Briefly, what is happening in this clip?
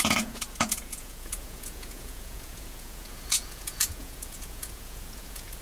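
Metal objects clinking and knocking together as they are handled, a handful of sharp clinks.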